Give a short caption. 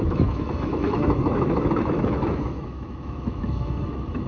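JCB JS220LC 22-tonne tracked excavator's diesel engine running with a steady hydraulic whine.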